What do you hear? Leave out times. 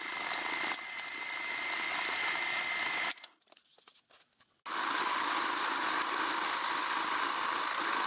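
Vertical milling machine running an end mill through solid cast iron, with a steady whine over the cutting noise. It comes in three spells with short breaks between them: a series of angular cuts that build up a radius on a steam-locomotive cylinder block.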